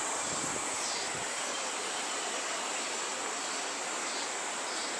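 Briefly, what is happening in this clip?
Insects calling at dusk: a steady high-pitched trill with rows of short repeated chirps over it.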